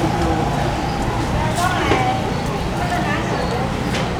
Walking in the traditional market
Rode NT4+Zoom H4n
15 March 2012, ~10:00